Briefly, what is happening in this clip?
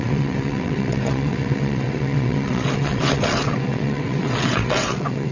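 Kitchen knife cutting through leek onto a wooden cutting board.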